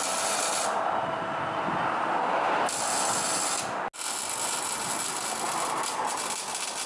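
A ratchet wrench working on the exhaust fasteners under the car, in rapid runs of clicking with bursts of hiss. The sound drops out briefly about three and a half seconds in.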